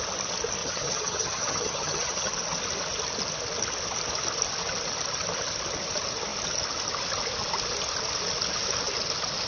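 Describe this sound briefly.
Small creek running over rocks and a low ice-crusted ledge.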